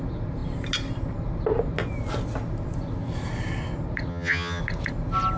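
Cutlery clinking against ceramic plates at a breakfast table, with a quick run of four short ringing clinks about four seconds in. Before them comes a soft rustle of newspaper, and near the end a short phone tone as a text message is sent.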